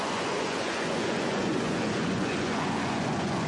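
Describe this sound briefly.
AV-8B Harrier II's Rolls-Royce Pegasus turbofan during a vertical takeoff and hover: a loud, steady jet roar with a high whine.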